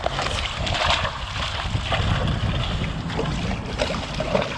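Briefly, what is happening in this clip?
Water splashing and churning at the surface as a school of jacks slashes at a swimbait drawn in figure eights right beside the dock: a feeding frenzy. The splashing goes on in close, irregular bursts throughout.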